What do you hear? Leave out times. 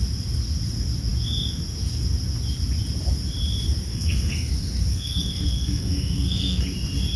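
Insects in a steady high-pitched chorus.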